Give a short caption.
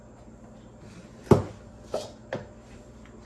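Flour being scooped with a measuring cup and tipped into a mixing bowl.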